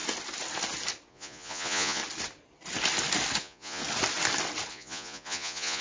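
Aluminium foil and baking paper crinkling and rustling as hands pull a foil parcel open, in several spells broken by short pauses.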